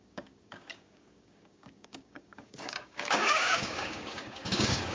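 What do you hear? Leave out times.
A few clicks.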